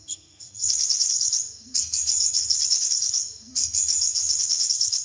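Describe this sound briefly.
Male olive-backed sunbird singing.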